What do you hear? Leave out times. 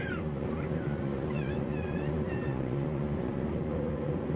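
Cabin noise of an Airbus airliner in cruise: the jet engines and airflow make a steady, even rush, with two steady hum tones beneath it.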